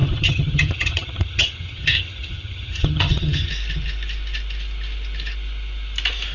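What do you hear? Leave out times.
Nut on a rear-casing stud of a Lucas A127 alternator being undone with a hand tool.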